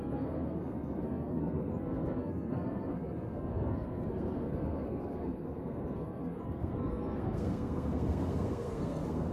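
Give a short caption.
Steady low rumbling noise with no clear tone.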